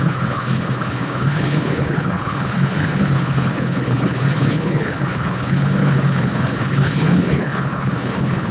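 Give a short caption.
Three-bank, 12-rotor, naturally aspirated R12 rotary engine running on an engine stand.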